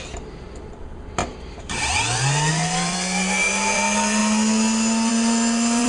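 Stainless steel mixing canister clinks a few times against the mixer, then the Hamilton Beach Model 33 malt mixer's motor switches on about one and a half seconds in, its whine rising as it spins up and then running steadily.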